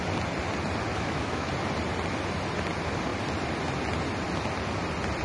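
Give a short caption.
Beas River in flood.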